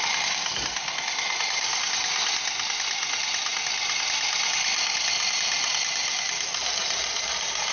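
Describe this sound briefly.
Battery-operated 1960s TPS tin toy helicopter running: its small electric motor and gear train give a steady, high-pitched whir with a fine rapid rattle as the rotor spins.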